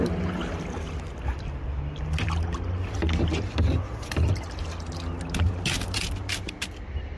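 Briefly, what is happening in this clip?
A small boat is paddled along close to derelict hulls, with a low steady rumble of water and wind.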